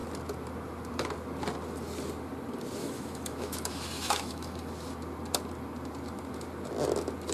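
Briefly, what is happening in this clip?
Handling noise as a paper instruction booklet is handled and a replica game board is lifted out of its cardboard box: scattered rustles, scrapes and small knocks. A steady low hum sits underneath.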